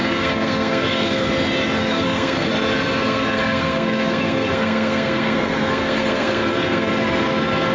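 Woodmaster 4-axis, 16-spindle CNC wood machining centre running, its spindles giving a steady whine at several pitches over continuous machine noise.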